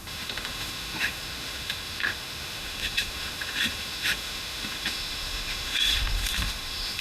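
Scattered scuffs and soft knocks of a person handling cord and moving on dry dirt, with a couple of louder thumps near the end, over a steady high insect buzz.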